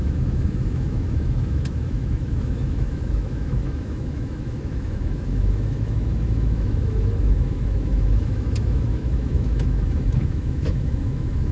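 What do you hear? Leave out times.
Low, steady rumble of engine and road noise heard inside a moving car's cabin.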